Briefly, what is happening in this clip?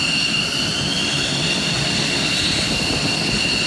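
Military aircraft turbine engines idling on the apron: a loud, steady high-pitched whine over a rumble.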